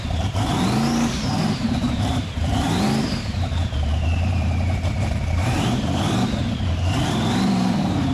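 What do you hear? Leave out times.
Rock bouncer buggy's engine revving hard again and again as it climbs a steep rock face.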